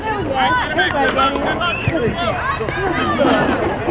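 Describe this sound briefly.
Indistinct chatter of many overlapping voices at a soccer game, people talking and calling out, with a few short knocks scattered through.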